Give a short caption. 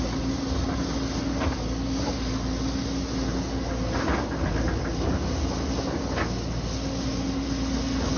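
JCB tracked excavator's diesel engine and hydraulics running steadily under load, a constant drone with a held tone.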